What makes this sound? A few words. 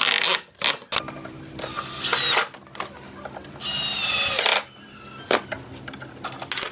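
drill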